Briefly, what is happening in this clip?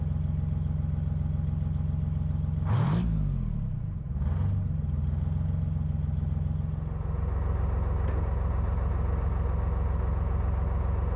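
Large engine running steadily, its sound changing abruptly several times.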